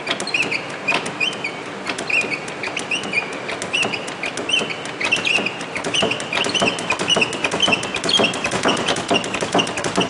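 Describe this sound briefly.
Leather speed bag being punched against its rebound board.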